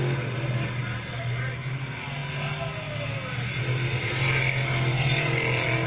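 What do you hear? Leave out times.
Stock car engines running laps on a short oval. The sound swells loudly as cars come by and fades as they go round the far end, several times over, with the pitch gliding as each car passes.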